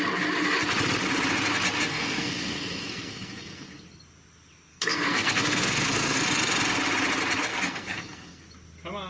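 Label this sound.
pony engine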